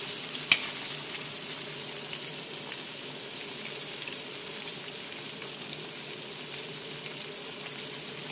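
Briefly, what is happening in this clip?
Chicken, carrot and bell pepper strips sizzling steadily in a hot frying pan as they are stir-fried, with a wooden spatula clicking and scraping against the pan now and then.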